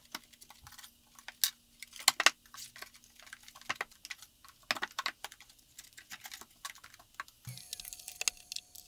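Light, irregular wooden clicks and taps as cedar slats and small thin-plywood spacer squares are set down into a wooden frame and pressed into place by hand.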